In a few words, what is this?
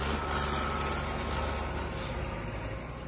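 tractor engine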